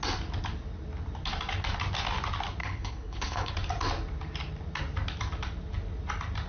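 Typing on a computer keyboard: a run of irregular key presses as code is entered.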